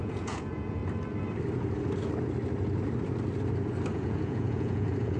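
Construction machinery running with a steady, loud low drone throughout, with a few short sharp clinks over it.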